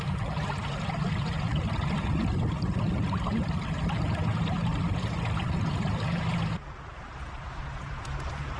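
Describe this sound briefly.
Shallow stony stream rushing and splashing steadily around wading legs.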